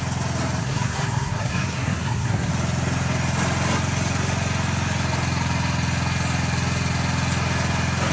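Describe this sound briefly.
Old Shiraishi Kouki tracked snowblower's small engine running steadily at a fast idle.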